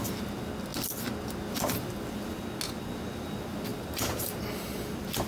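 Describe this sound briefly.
Short, sharp scrapes and clicks of a screwdriver tip scraping the enamel coating off a microwave oven transformer's winding to check whether it is copper or aluminum; the winding proves to be aluminum.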